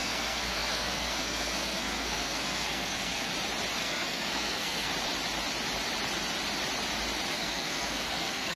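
Swollen, muddy river water rushing and churning through the outflow below a weir: a steady, loud rush of white water. It drops out for an instant about eight and a half seconds in.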